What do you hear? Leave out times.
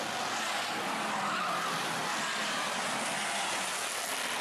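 A field of street stock race cars running laps, their engines loud and continuous, rising and falling in pitch as the cars pass and go round the turns.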